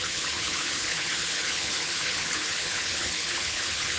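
Newly installed showerheads spraying water against a tiled shower wall: a steady, even hiss of running water.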